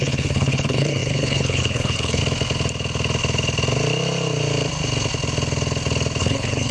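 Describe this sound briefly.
Yamaha enduro motorcycle engine running at low revs, the throttle opened and eased over and over as the bike creeps down a steep slope.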